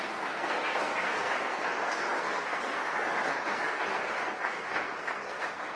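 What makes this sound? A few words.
applause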